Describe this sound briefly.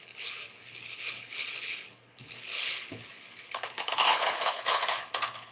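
Shotgun pellets poured from a bottle into a plastic cup: a gritty rattling of many small metal balls in several pours.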